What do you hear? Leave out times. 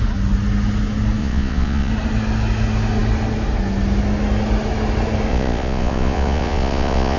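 A motor engine running, a low hum that wavers between two close pitches, growing steadily louder as it comes nearer.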